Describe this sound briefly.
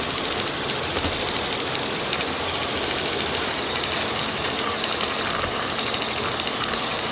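Small battery-powered hand whisk running steadily in cake batter in a paper cup.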